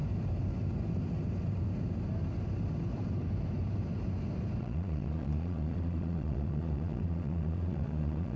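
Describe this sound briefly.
Steady low rumble of an airliner's engines and rushing air, heard inside the passenger cabin on final approach to landing.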